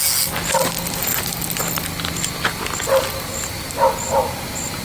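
A catfish rod being cast: a brief whoosh as the rod swings through at the start, followed by a few faint clicks. Faint high chirps repeat about twice a second throughout.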